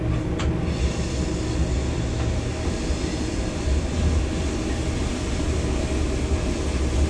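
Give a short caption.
Electric locomotive heard from the driver's cab while running along the line: a steady low rumble of wheels on rail with a constant hum from the running gear.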